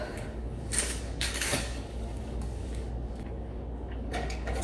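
Light knocks and clatter of objects being handled, loudest about a second in and again near the end, over a low steady hum.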